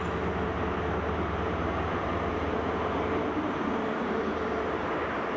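Class 43 HST diesel power car running past with a steady engine drone. As it goes by, the drone fades into the rolling rumble of the coaches' wheels on the rails.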